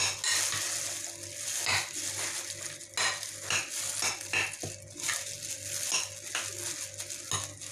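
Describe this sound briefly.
A hand in a plastic glove mixing salted raw minced beef in a glass bowl.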